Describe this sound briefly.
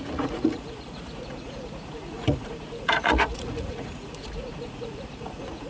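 Squirrels feeding at a wooden feeder box, making short bursts of scratchy rustling and scrabbling among the nuts and corn.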